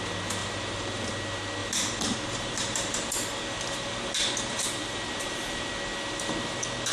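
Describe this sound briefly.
Irregular clusters of small sharp clicks and taps as a screwdriver works screws out of a Dell Vostro 3550 laptop's plastic bottom case. Underneath runs a steady faint hum with a thin high tone.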